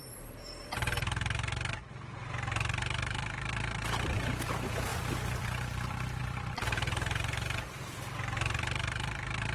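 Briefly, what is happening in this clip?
A truck engine sound, most likely a dubbed effect since the vehicles are plastic toys, runs with a steady hum.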